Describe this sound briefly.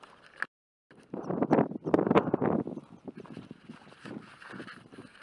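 Footsteps through dry prairie grass, with wind buffeting the microphone.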